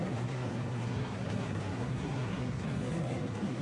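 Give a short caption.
Freight train's gondola cars rolling past, steel wheels clattering over the rails in a steady clickety-clack.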